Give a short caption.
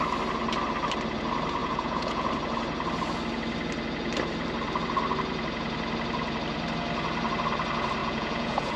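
A steady mechanical hum of the tractor and planter running nearby.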